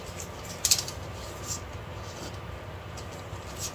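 A baby wipe rubbing over the edge of a silicone mold, with a few faint, brief scuffs.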